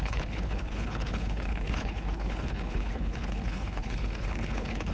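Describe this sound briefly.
Steady loud rumble inside a car driving through a rainstorm: engine and tyres on the wet road mixed with rain hitting the bodywork and windscreen.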